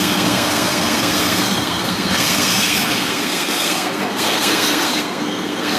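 Fire truck's diesel engine running steadily at the fire scene, a constant drone under a rushing hiss that swells twice, about two and a half and about four and a half seconds in.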